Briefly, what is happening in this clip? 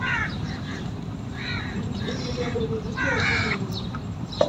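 Turkeys calling faintly.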